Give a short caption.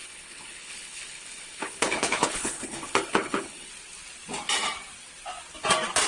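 Sliced okra frying in a little oil, with a steady sizzle, while a spatula stirs it in bouts, scraping and knocking against the pan.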